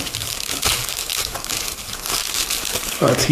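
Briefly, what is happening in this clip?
Irregular crinkling, crackling and rustling as a small plant is worked out of its little pot and handled among leaves and moss.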